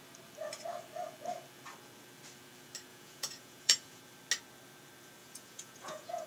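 Eating sounds at the table: scattered sharp clicks and smacks, four loud ones in the middle, as a woman eats with her fingers. A few short low pitched sounds come about half a second in and again near the end.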